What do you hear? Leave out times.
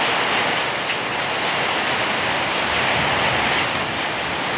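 Heavy rain mixed with small hailstones falling on wet stone paving, a steady dense hiss that swells and eases slightly.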